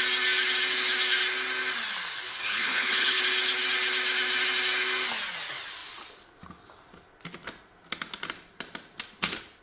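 Dremel rotary tool grinding a metal lever inside a Friden STW-10 mechanical calculator, a high-pitched motor whine with grinding noise that dips in pitch and recovers about two and a half seconds in, then winds down about five and a half seconds in. Light clicks and taps follow near the end. The grinding removes metal from a worn carry lever so that it will latch.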